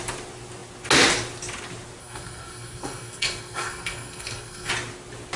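SATA power cables being handled and plugged into hard drives in a PC case's metal drive cage: one sharp click about half a second in, then a few fainter clicks.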